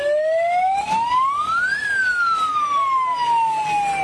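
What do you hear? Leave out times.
Fire engine siren wailing.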